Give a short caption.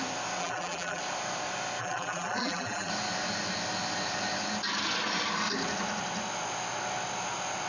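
Automated stator winding machine running with a steady mechanical hum.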